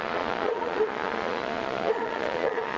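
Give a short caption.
Dogs barking and yipping in quick repeated short calls over the steady din of a crowded, echoing exhibition hall.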